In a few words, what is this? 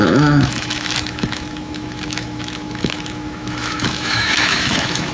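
plastic wrap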